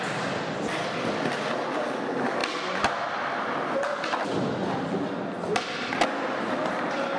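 Skateboard wheels rolling on a concrete floor, with sharp clacks as the board's tail pops and the board lands during flatground flip tricks, the loudest about three seconds in and a pair near six seconds.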